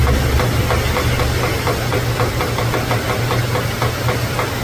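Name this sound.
ticking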